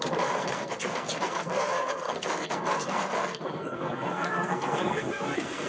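Guests chattering over one another, several voices overlapping, over a steady noisy background.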